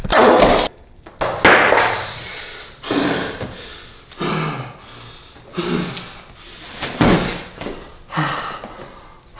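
A man's heavy, strained breaths and grunts, one about every second or so, as he struggles with his hands bound. A couple of sharp knocks, one about one and a half seconds in and one later on, cut through the breathing.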